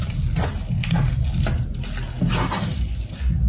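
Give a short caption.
A utensil scraping and knocking in a bowl as the quinoa stuffing mix is stirred with sauce, irregular short knocks and scrapes over a low steady hum.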